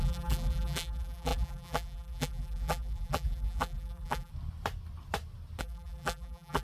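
Wooden stake being driven into the soil by blows from a wooden club, wood knocking on wood in a steady rhythm of about two strikes a second.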